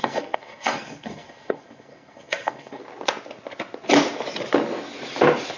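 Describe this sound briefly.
Cardboard box and packaging being handled: a string of light taps, knocks and rustles.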